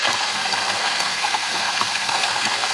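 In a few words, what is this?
running water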